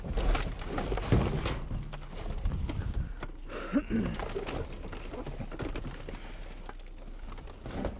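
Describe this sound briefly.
Rummaging through trash in a metal dumpster: plastic garbage bags and cardboard boxes crinkling and rustling.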